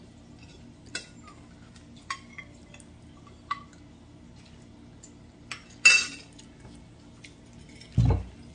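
Metal spoon clinking against ceramic bowls as someone eats, a few short clinks spread out, with a louder clatter about five and a half seconds in and a dull low thump near the end.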